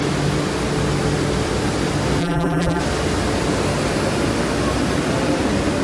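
Electric suburban train running, a steady hum and hiss with a faint whine that slowly rises in pitch from about halfway through.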